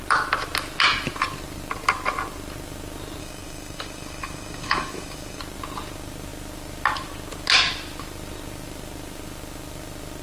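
Batteries being pressed into the plastic battery compartment of a UNI-T UT61E+ multimeter: a quick run of small clicks and knocks at first, then single clicks a few seconds apart, the sharpest about seven and a half seconds in.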